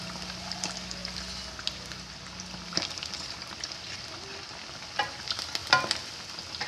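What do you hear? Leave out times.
Sticky-rice rolls deep-frying in hot oil in an aluminium wok: a steady sizzle, with scattered clicks and scrapes as a spatula turns them in the pan.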